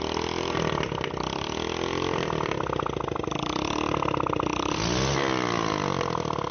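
Single-cylinder 70cc motorcycle engine running with no silencer fitted, revved up and down a few times with a sharp blip about four and a half seconds in. It is running for its first check after a rebuild with new piston rings.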